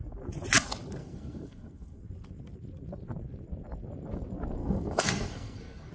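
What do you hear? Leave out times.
Consumer fireworks going off.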